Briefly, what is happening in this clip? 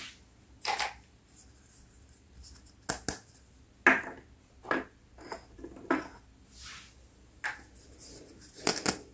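Small plastic toy kitchen pieces, a toy gas cylinder and toy cups, handled and set down on a tabletop: irregular light clicks and taps, some in quick little runs.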